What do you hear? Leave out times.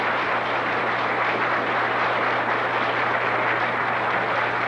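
Audience applauding steadily in a hall, a dense even clatter of clapping with no break, over a steady low hum.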